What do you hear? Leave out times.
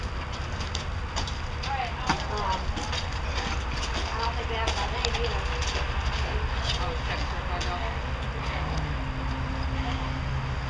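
Hoofbeats of a horse cantering on a sand arena, scattered soft thuds over a steady low rumble.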